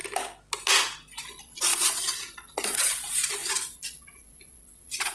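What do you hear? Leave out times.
Thin 2.5 mm plywood panels being handled and slotted together by hand: irregular light scrapes, taps and clicks of wood on wood.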